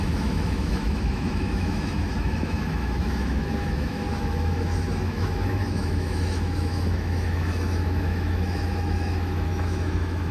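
Steady low rumble and hum of a VBZ Tram 2000 (Series 1) tramcar close by, with a faint steady whine through the middle.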